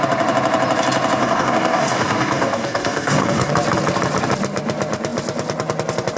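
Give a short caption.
Vintage tractor engines running under load while pulling ploughs, with a rapid, regular firing beat.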